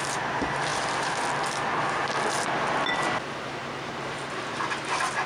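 Silicone spatula stirring thick, buttery semolina basbousa batter in a ceramic bowl: a soft, steady scraping, broken by one sharp tap with a brief ring about two and a half seconds in, then lighter, scattered scrapes near the end.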